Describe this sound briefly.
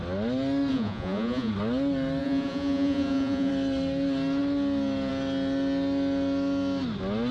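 Polaris RMK 850 two-stroke twin snowmobile engine with aftermarket twin pipes, held at high revs under load in deep snow.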